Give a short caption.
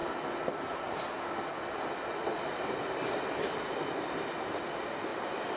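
Stainless-steel passenger train rolling past on the adjacent track: a steady rumble of wheels on rail with scattered clicks over the rail joints.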